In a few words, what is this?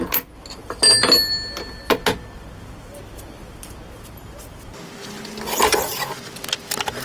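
drill press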